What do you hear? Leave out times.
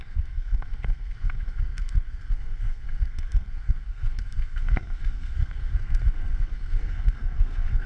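Mountain bike riding fast over a bumpy dirt trail: wind buffeting the camera microphone and tyre rumble, with frequent sharp clicks and rattles from the bike jolting over bumps.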